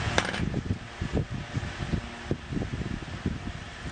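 Puffing on a tobacco pipe: a string of short, soft lip pops and smacks on the stem, several a second, after a single sharp click about half a second in.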